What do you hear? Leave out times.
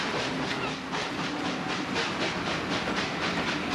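A train of heritage railway coaches running along the track and drawing away.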